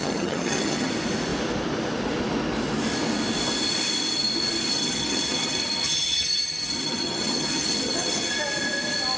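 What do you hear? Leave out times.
Virgin Trains Class 390 Pendolino electric train rolling past.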